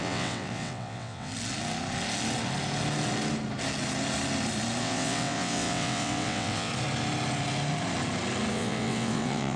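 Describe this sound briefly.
Engines of several demolition derby cars revving up and down at once, loud, their pitches rising and falling over one another as the cars drive and ram in the arena.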